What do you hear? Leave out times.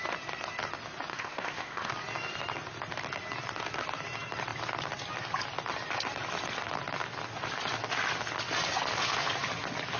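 Hands splashing and squelching in shallow muddy water as fish are groped for by hand, an irregular patter of small splashes.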